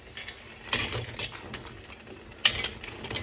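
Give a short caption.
Metal kitchen tongs clicking, scraping and knocking against a stainless steel sink, a steel pot and the shells of live Dungeness crabs.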